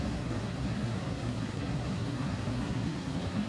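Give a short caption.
River water pouring over a weir: a steady, deep rushing noise that does not change.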